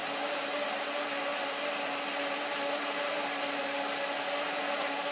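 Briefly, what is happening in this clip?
Countertop blender running steadily, blending young coconut meat and coconut water with bananas and turmeric into a thick milk: a loud, even motor whir with a steady hum.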